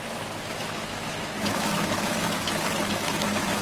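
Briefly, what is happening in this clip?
Commercial planetary stand mixer running, its wire whisk beating batter in a steel bowl.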